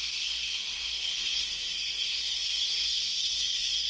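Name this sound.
static noise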